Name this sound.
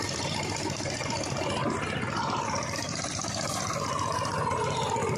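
tractor engine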